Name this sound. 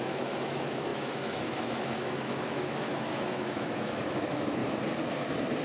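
race car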